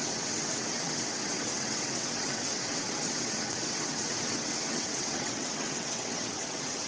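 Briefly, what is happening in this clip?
Steady machinery noise of a running flow-pack packaging line and its conveyor, with a strong even hiss on top.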